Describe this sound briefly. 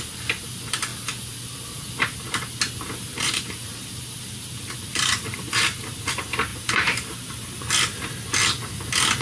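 A hand ratchet clicking in short irregular runs with pauses, working bolts on the underside of the car.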